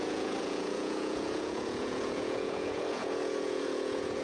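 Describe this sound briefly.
Go-kart engine heard from the driver's seat, running continuously with its pitch rising and falling as the kart accelerates and lifts off for corners.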